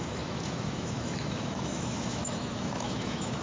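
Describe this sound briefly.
Yellow-crowned night heron nestlings clicking at the nest while being fed, a scatter of soft irregular clicks over a steady outdoor hum. Faint short high chirps come and go.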